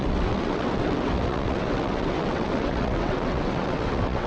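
Muddy floodwater rushing through a concrete spillway channel, churning white water making a steady, unbroken rush.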